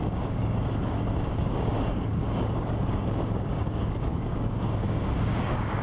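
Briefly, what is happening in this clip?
Cruiser motorcycle riding at road speed: a steady engine hum under heavy wind noise buffeting the microphone.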